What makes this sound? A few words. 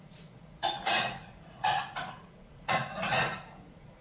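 kitchenware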